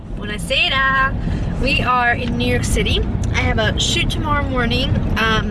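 A woman talking inside a moving car's cabin, over the car's steady low road and engine rumble.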